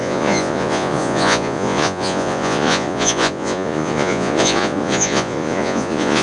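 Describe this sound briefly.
Narrow-gauge log wagons rattling and clanking on the move, with a steady rumble of wheels on rail and many irregular sharp knocks and clicks from the wagons and track.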